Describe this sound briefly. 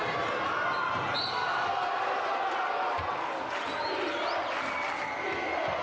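Crowd noise in a basketball gym, a steady wash of many voices.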